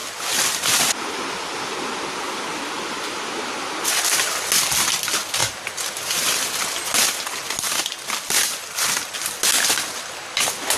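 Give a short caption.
Irregular knocks and rustles of wooden poles and branches being handled.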